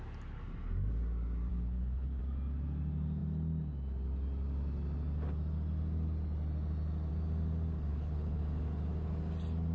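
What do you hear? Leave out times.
Diesel pickup engine and exhaust under way with the exhaust brake switched on, heard from inside the cab.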